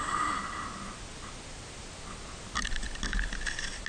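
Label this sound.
underwater camera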